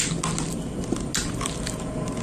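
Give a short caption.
Raw rice grains being chewed and crunched between the teeth.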